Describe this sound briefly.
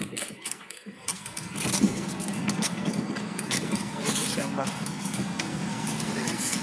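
A vehicle's engine running under load as it drives along a rough, rutted dirt track.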